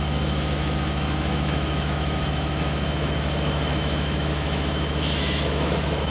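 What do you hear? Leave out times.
Freight train's boxcars rolling slowly past at close range on rough track, their wheels rumbling steadily over the rails with a low diesel engine drone underneath.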